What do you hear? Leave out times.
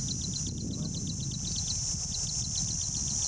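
Insects: a quick, even chirping and a steady high hiss, over a continuous low rumble.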